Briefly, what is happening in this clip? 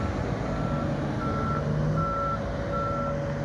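Bucher CityCat 5000 street sweeper working, its diesel engine and sweeping gear running steadily with a low hum.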